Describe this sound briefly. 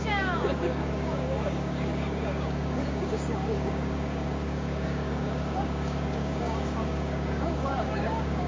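Scattered shouts and calls of players and spectators at a lacrosse game over a steady, low mechanical hum.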